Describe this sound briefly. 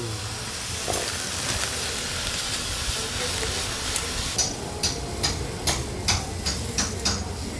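Masking tape being peeled off a painted wooden hull.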